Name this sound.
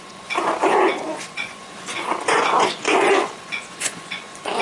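puppy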